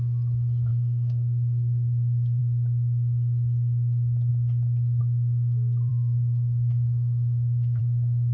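Steady low electric hum from the tank's equipment, one even tone that does not change, with a few faint scattered ticks over it.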